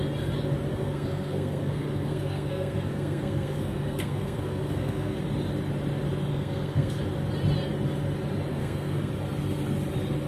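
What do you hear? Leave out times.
Steady running noise inside a moving passenger train coach: a constant low hum over a rumble, with a few faint clicks.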